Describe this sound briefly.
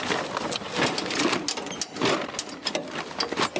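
Irregular mechanical clattering and knocking over a noisy hiss, with many quick clicks and no steady engine note.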